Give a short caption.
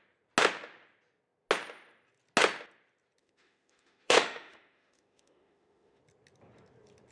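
Gunshots echoing in an indoor shooting range during a practical-shooting stage run.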